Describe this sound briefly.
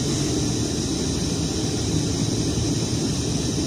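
Long Island Rail Road electric passenger train standing at a station platform, its on-board equipment running with a steady hum and hiss.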